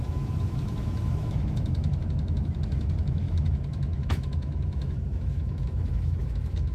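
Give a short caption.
Steady low rumble of an engine running, heard from inside the parked motorhome's cabin.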